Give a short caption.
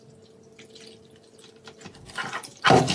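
Clear plastic pet water fountain being shoved and knocked about by a cat.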